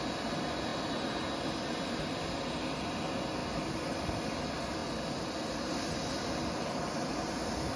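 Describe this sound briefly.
F-35 Lightning II jets' Pratt & Whitney F135 turbofan engines running at ground idle: a loud, steady jet roar with a constant whine.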